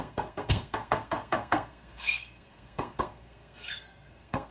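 A wooden interior door is handled and shut, with a thud about half a second in amid a rapid run of clicks and taps. Two short hissing sounds follow, then more clicking near the end.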